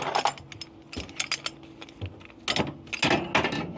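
Ratchet chain binders clanking and clinking, metal on metal, as they are hung on hooks in a flatbed truck's headache rack: a run of irregular sharp knocks over a low steady hum.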